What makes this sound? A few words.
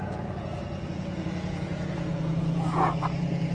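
vehicle engine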